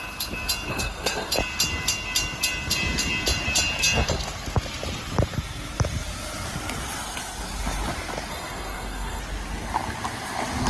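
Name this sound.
crossing bell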